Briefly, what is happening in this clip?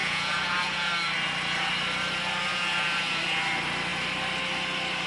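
Portable band sawmill's engine running steadily while the band blade cuts through a log. The sound swells slightly.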